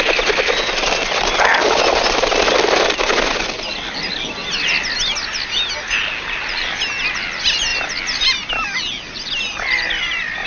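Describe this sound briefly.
Wild birds calling over one another.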